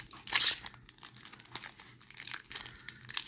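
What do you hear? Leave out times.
A 2019-20 Tim Hortons Upper Deck hockey card pack's wrapper being torn open and peeled back by hand: irregular crinkling and tearing.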